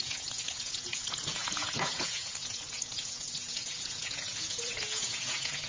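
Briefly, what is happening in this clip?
Spring rolls frying in a pan of bubbling oil, a steady crackling sizzle. Wooden chopsticks tap the pan as the rolls are turned.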